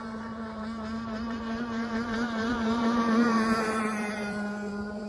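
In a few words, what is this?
RC boat engine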